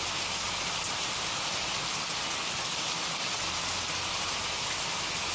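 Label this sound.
rain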